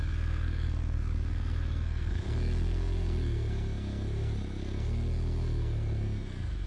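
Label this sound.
motorcycle engine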